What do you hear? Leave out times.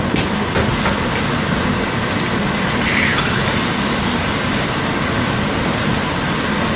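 Food sizzling in a hot frying pan, a steady hiss.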